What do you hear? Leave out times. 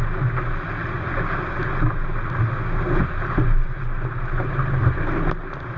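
Wind buffeting the microphone over a steady rush and splash of water along the hull of an A-Class catamaran under sail.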